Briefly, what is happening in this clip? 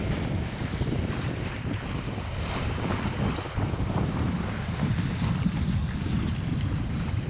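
Heavy wind buffeting an action camera's microphone as a kiteboard planes fast over choppy water, with the hiss and splash of spray off the board.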